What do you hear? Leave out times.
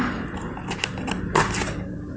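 Seal on a Cadbury Celebrations cardboard gift box being torn open by hand: scattered paper-and-card tearing and rustling, broken by sharp snaps and taps, over a steady low hum.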